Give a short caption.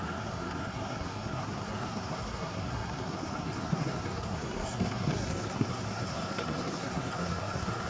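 Semi-truck's diesel engine running steadily at idle while the tipper trailer's body is raised by its hydraulic ram, with a few faint knocks and rattles.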